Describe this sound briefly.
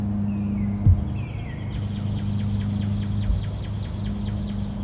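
A songbird calling outdoors: two short falling slurred notes.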